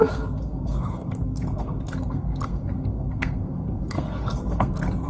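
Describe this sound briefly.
A person chewing fried chicken close to the microphone, with small wet mouth sounds and scattered short clicks as meat is picked off the bone and bitten.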